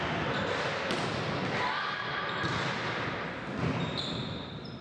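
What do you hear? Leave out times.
Volleyball being played in a large sports hall: ball hits and thuds over steady, echoing hall noise.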